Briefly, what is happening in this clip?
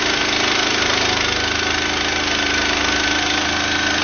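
Woodland Mills HM126 portable bandsaw mill running under power, its gas engine driving the band blade through a cant as the saw head is pushed along the log. A steady engine drone with a thin, high whine over it.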